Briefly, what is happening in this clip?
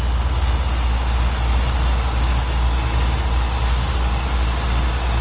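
Alcohol-fuelled super stock pulling tractor's turbocharged engine running steadily at low speed as the tractor creeps forward. A deep engine note sits under a faint high whine.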